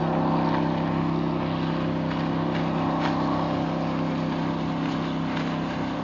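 Boat's engine running steadily with a constant, even hum, and a few faint ticks over it.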